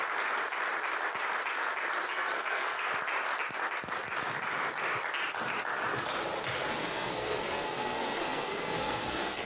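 Audience applauding, a dense patter of hand claps that dies away about six or six and a half seconds in and leaves a steady hiss.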